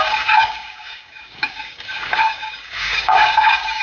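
Wooden spatula stirring and scraping spices being roasted in a pan: coriander seeds, dal, dried red chillies and curry leaves. It comes as faint short bursts of rustling with a few clicks and quiet pauses between them.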